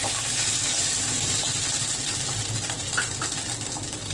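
Water sizzling and bubbling in a hot non-stick frying pan of butter-fried diced capsicum and garlic, just after a cup of water was poured in; a steady hiss with scattered small pops that slowly dies down as the water heats.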